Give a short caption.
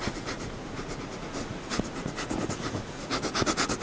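A cat pawing and nosing through a fabric bedspread and blankets.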